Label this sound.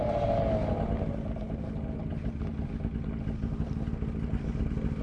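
snowmobile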